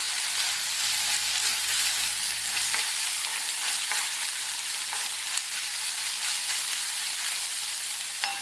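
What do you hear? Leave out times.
Chopped garlic and crushed ginger sizzling in hot coconut oil in a kadai.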